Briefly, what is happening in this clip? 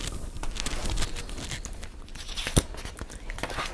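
Pages of a hardcover picture book being handled and turned, with irregular paper rustling, crinkling and light clicks of the pages and cover.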